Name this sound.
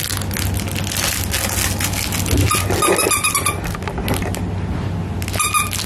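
squeaky toy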